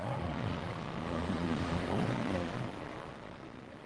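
A ball rolling across a hard stone floor: a low rumble that builds to its loudest about two seconds in, then fades.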